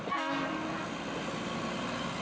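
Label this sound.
rail maintenance equipment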